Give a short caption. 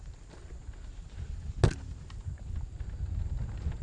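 Mountain bike in motion: a low wind rumble on the microphone grows louder as speed builds, broken by two sharp knocks from the bike jolting on the trail.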